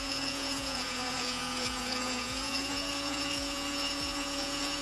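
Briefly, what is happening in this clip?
A model hovercraft's motor spinning its propeller, heard close up as a loud, steady whine.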